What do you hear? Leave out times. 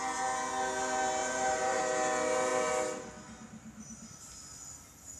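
CSX freight train at a grade crossing.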